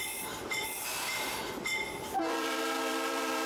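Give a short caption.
GE B23-7 diesel locomotive under way, with engine and wheel-on-rail noise.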